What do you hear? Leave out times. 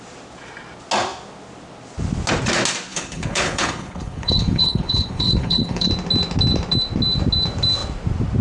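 Control panel of a wall-mounted air conditioning unit beeping as its buttons are pressed.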